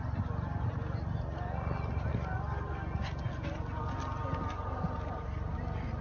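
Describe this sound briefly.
A show-jumping horse cantering round a sand arena course, its hoofbeats mixed with faint voices over a steady low rumble.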